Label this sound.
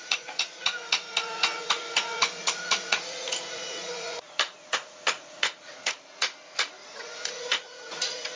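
knocking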